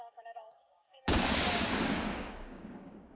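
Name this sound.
boom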